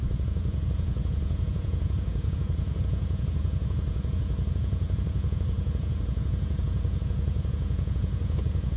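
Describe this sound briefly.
Kawasaki KVF 750 Brute Force ATV's V-twin engine idling steadily while the quad stands still.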